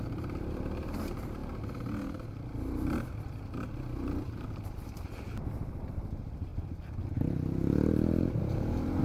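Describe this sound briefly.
Motorcycle engine running under way, its revs rising and falling, with some rattle.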